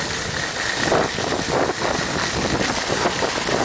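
Wind buffeting the microphone and skis scraping and sliding over packed snow while the skier holding the camera moves down the slope.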